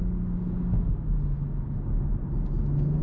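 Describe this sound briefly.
BMW turbocharged 3.0-litre straight-six heard from inside the cabin, running steadily.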